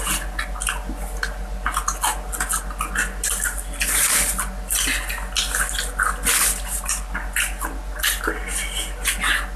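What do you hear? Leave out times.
Fried chicken being bitten and chewed close to the microphone: irregular crunching and mouth sounds.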